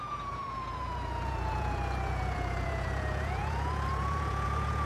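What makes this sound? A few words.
siren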